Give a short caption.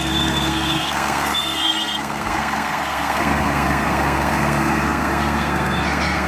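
Diesel tractor engines running under load as they haul loaded sugarcane trolleys past.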